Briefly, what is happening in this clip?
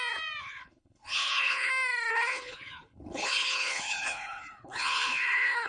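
Cats and kittens meowing loudly, about six long drawn-out meows one after another, some overlapping, with short pauses between them.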